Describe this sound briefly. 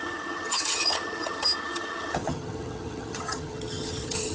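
Stainless-steel workshop sounds.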